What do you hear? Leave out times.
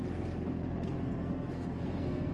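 Toyota Camry driving slowly, heard from inside the cabin: a steady low engine and road hum.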